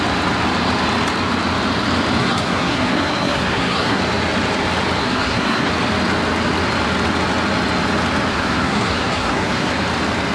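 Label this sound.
model train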